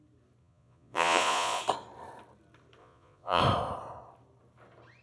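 A man breathing out heavily twice into his hands held over his face, once about a second in and again about three seconds in, as he is overcome with emotion.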